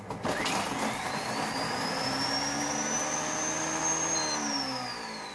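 Kogan thermo cooker's chopping blade running at speed 10 on half an onion: the motor whine rises quickly, holds high and steady with a rushing noise of the chopping, then a short beep about four seconds in and the whine falls away as the motor is stopped early.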